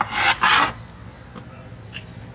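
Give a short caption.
A cleaver slicing cooked goat liver on a steel plate, in several bursts of cutting strokes, some ending in a sharp tap of the blade on the metal.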